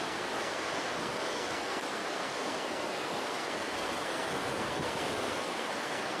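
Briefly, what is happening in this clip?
Strong windstorm wind of 50 to 60 mph rushing through bare tree branches. It makes a steady rushing noise that slowly builds louder.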